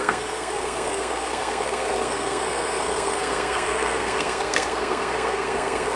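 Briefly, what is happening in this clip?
Pork simmering and sizzling in vinegar and soy sauce in a steel wok, a steady hiss throughout.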